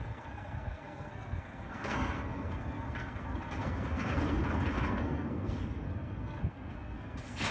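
Crane truck engine running steadily, with two bursts of hissing: one about two seconds in and one near the end.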